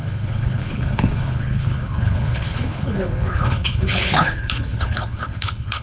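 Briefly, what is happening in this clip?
Kitchen utensil clinking and knocking against a bowl as boiled vegetables are mixed into the seasoning.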